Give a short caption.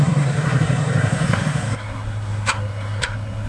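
Toyota 100-series LandCruiser V8 engine running under load as the bogged vehicle tries to drive out of soft sand, stuck to the diff and chassis rails.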